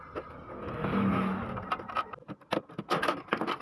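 Hard plastic clicking and knocking as a printer's black plastic inner panel is pulled out and handled, a quick run of sharp clatters in the second half. A short rushing noise comes just before, about a second in.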